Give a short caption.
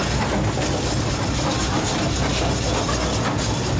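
Steady running noise of a 15-inch-gauge miniature train, heard from aboard its open passenger cars: wheels rolling on the rails over a low, steady engine hum.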